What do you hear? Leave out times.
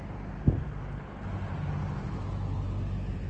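Street traffic.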